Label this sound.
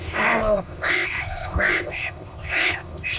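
duck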